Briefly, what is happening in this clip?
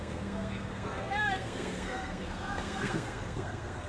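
Road traffic passing close by: cars and vans driving past one after another, their engines giving a steady low hum.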